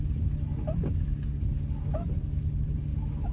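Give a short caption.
Inside a car moving on a snow-covered road: a steady rumble of engine and tyres.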